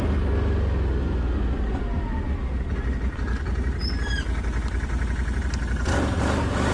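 Off-road motorcycle engine running steadily as the bike is ridden, getting louder about five and a half seconds in. A few short high chirps about halfway through.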